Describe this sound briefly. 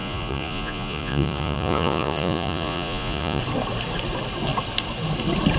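Underwater wash of scuba regulator breathing and exhaled bubbles, gurgling in irregular surges.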